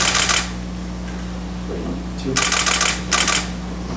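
Ceremonial rifles handled in drill movements: short, quiet rattling clatters of the rifles' fittings and slings. One rattle fades out just after the start, and two more follow close together about two and a half to three and a half seconds in.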